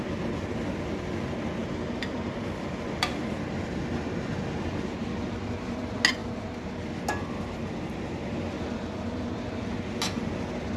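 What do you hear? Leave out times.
Metal tongs clinking now and then against a stainless-steel frying pan and a ceramic plate as scallops are moved from pan to plate. There are a handful of sharp clinks.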